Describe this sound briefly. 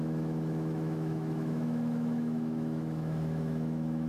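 Steady engine and propeller drone of a small propeller plane in cruise, heard from inside the cabin.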